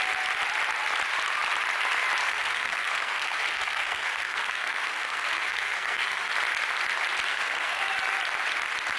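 Audience applauding steadily, many hands clapping at once, easing slightly near the end.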